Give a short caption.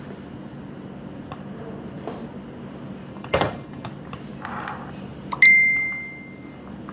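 A stainless steel mixing bowl and spatula clattering as cream frosting is scraped out onto a cake layer: several sharp knocks and scrapes.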